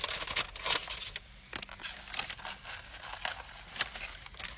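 Paper shaker-fries bag rustling and crinkling in scattered short bursts as it is handled and opened.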